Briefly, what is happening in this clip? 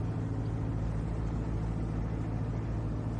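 Car ferry's diesel engine running steadily under way, a deep, even drone with a faint higher whine above it, as the ferry pulls away from the quay and out into open water.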